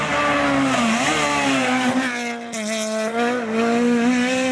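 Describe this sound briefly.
Peugeot 306 Maxi rally car's naturally aspirated four-cylinder engine run hard, held at high revs with a few quick gear changes. In the later part the revs swing rapidly up and down as the car brakes and shifts down for corners. Several passes are cut together.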